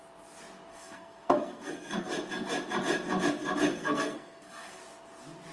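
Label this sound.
woodworking hand tool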